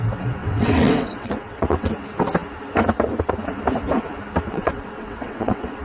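Steel Forstner bits clicking and clinking as they are handled and set down one by one on a wooden workbench: a scatter of short sharp taps, with a brief scraping rustle about half a second in.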